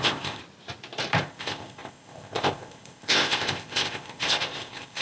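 Diagonal cutting pliers snipping through a fluorescent ballast's insulated lead wires, one after another: a series of short sharp clicks, the loudest about three seconds in.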